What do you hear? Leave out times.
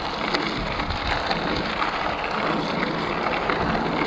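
Bicycle tyres rolling over a gravel trail: a steady crunching hiss, with low wind rumble on the microphone.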